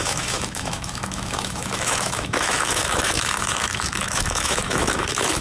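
Thin plastic bag crinkling as a hand rummages in it for gumdrop candies, louder from about two and a half seconds in.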